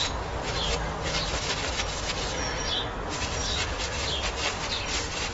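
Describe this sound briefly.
A cloth rag rubbing over a gearbox's fifth-gear selector rod and fork: a run of faint, quick, irregular wiping strokes of cloth on metal.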